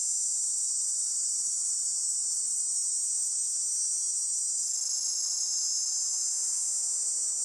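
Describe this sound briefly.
A male cicada singing.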